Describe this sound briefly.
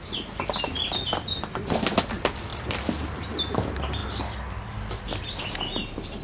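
Branches, twigs and leaves rustling and cracking underfoot and against the body as someone pushes through dense brush, with songbirds chirping throughout.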